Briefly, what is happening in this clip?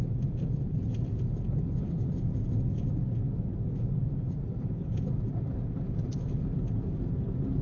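Steady low rumble of a vehicle driving at highway speed.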